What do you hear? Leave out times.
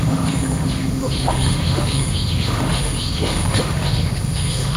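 Steady low rush of a fast-flowing, flood-swollen river under rapid, evenly repeated high chirping of birds.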